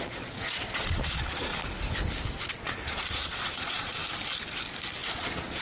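Clear plastic bag crinkling and rustling as it is handled and emptied over a metal bowl, in a dense run of irregular crackles with a few sharper snaps.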